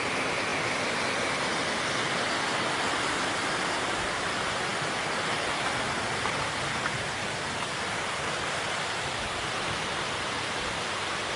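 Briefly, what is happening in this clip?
Heavy rain pouring down, a steady hiss of water with no letup.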